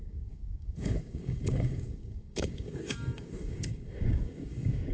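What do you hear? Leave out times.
Handling noise close to the microphone: rustling and rumble with scattered sharp clicks and knocks.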